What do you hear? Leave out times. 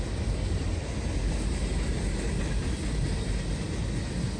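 Freight train cars rolling past close by: a steady, loud rumble of steel wheels on the rails with a clickety-clack rattle.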